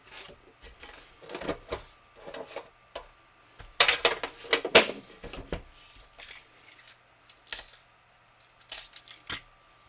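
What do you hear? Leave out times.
Hands handling a trading-card hobby box and its packaging: the box sliding and knocking, lid and wrapping rustling, with irregular clicks throughout.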